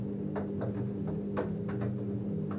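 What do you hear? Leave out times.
LG F10A8HDS5 front-loading washing machine tumbling a wet load of jeans during the wash: the direct-drive motor turning the drum hums steadily, with frequent light clicks and knocks from the tumbling load.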